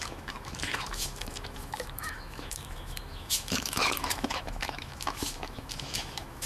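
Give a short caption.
An American Eskimo dog snapping bites of food off a fork and chewing, heard as a scatter of short, sharp clicks and snaps.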